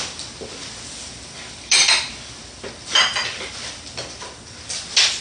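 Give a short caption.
Metal kitchen tongs and utensils clinking against a wok and dishes: a handful of sharp separate clinks.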